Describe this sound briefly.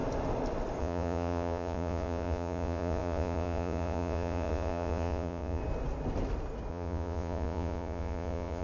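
Steady road and engine noise heard from inside a Mahindra XUV500 cruising on the highway.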